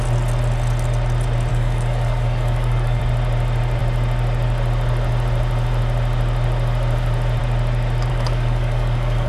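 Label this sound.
lathe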